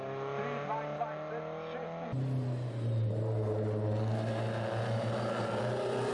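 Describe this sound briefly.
A hillclimb racing hatchback's engine at full throttle, the revs climbing and dropping with gear changes and through the bends, in several passes joined by abrupt cuts.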